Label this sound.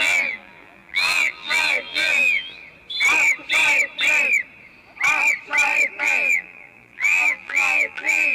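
crowd chant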